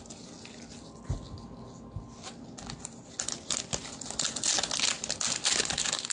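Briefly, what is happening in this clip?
Cellophane wrapper of a Mosaic NBA trading-card cello pack being torn open and crinkled.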